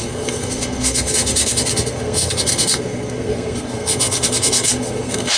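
Folded 400-grit sandpaper worked back and forth through the slot of a model locomotive's universal joint end, in three runs of quick, light scratchy strokes. It is smoothing out a slight grab so that the shaft slides freely. Near the end comes one short, louder swish.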